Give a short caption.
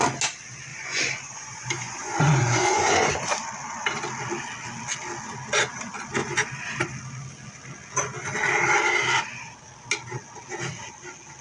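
Mostly quiet kitchen handling sounds with scattered small clicks and knocks.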